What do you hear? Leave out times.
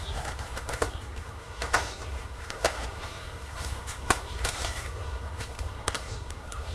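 Steady low hum with sparse, irregular sharp ticks and pops as a skillet of shrimp in butter is brought back up to frying heat.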